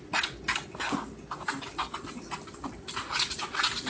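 Spoon stirring sticky homemade slime in a plastic bowl: a run of short wet clicks and squelches, several a second.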